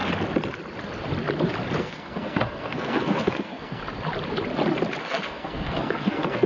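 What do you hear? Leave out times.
Kayak paddle strokes dipping and splashing in river water.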